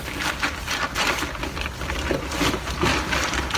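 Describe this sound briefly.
Berghaus Air4 tent fabric and its carry bag rustling and crinkling as the deflated tent is pushed and stuffed down into the bag, in quick irregular rustles.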